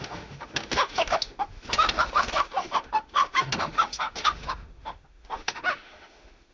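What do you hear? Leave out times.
Domestic hens squawking and clucking in alarm as they are chased and caught with a landing net. The calls come in bunches.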